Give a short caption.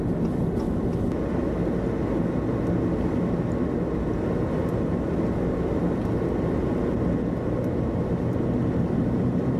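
Steady road and engine noise from a vehicle driving on a snow-covered highway, with tyres running on packed snow.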